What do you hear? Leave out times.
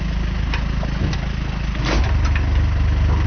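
Sailboat's inboard diesel engine being started from the cockpit panel.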